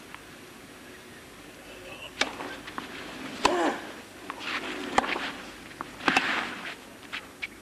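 Crowd and court sounds at a clay-court tennis match between points. Scattered spectator voices and several sharp knocks start about two seconds in, after a quiet start.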